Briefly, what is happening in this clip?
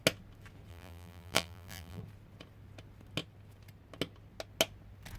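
Hand screwdriver driving a screw into a black plastic RC battery tray.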